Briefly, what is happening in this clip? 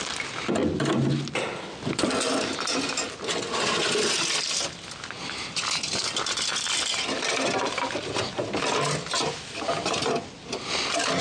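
Metallic clinking and clattering as hydraulic hoses and their steel fittings are handled against the steel frame of a loader-mounted auger.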